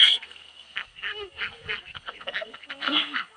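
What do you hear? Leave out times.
Ducks quacking in many short, rapid repeated calls.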